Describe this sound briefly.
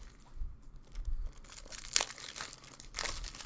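Crinkling and tearing of plastic card packaging and sleeves as trading cards are handled: a string of short, crisp rustles.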